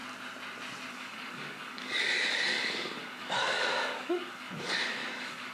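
A man crying: after a couple of quiet seconds, a long noisy breath, then a sharp gasping sob about three and a half seconds in and a weaker one a second later.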